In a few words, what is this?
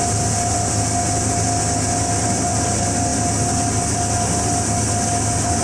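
crossing bell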